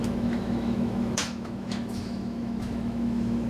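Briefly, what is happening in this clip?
Plastic laptop case handled on a desk: scattered light clicks and knocks over a steady low hum.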